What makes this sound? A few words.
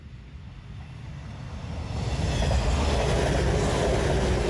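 train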